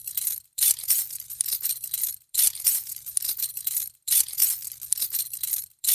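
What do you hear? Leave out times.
A bunch of metal keys on a key ring jingling and clinking.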